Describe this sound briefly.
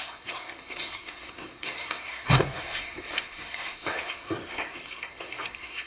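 Metal spoon clinking and scraping against a ceramic soup bowl at irregular intervals, with chewing and slurping of soup between the clinks.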